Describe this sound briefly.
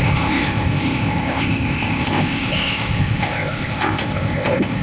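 JCB 3DX backhoe loader's diesel engine and hydraulics working steadily under load as the backhoe bucket digs out soil and roots around a tree stump.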